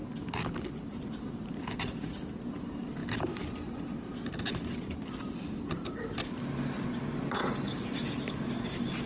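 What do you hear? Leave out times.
Wooden edge slicker rubbed rapidly back and forth along the edge of a leather knife sheath, burnishing it.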